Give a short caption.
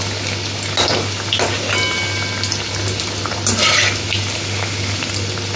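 Breaded chicken nuggets deep-frying in hot oil in a kadai, a steady sizzle.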